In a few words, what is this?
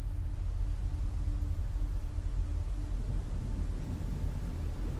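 rumble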